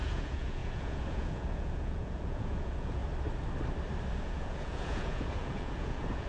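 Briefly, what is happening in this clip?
Steady wind noise rushing over the microphone, over the low rumble of a vehicle driving slowly along a dirt campsite track.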